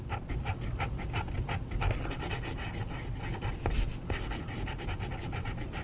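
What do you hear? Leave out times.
A fountain pen's medium steel nib (TWSBI ECO) scratching across paper in quick runs of strokes, with brief pauses between them.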